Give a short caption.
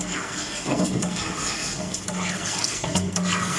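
MQR10 rotary die-cutting machine running while die-cutting copper tape: a steady mechanical clatter of rapid clicks over a continuous high whine.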